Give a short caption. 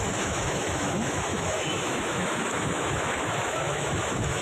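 Floodwater rushing and sloshing around a car's wheels and body as it drives slowly through a flooded street.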